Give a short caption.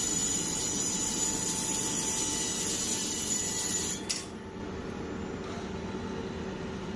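Schwind Amaris excimer laser firing during a no-touch PRK ablation of the cornea.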